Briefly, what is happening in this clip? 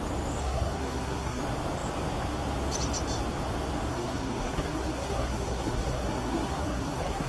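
Small songbirds calling.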